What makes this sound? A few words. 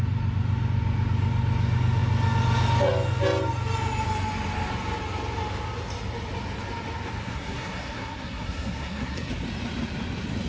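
freight train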